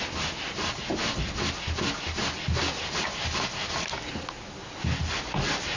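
Hands rolling wool strands back and forth on a coarse towel to felt them into a dread: a quick run of soft rubbing strokes, with a couple of sharper knocks about four and a half to five and a half seconds in.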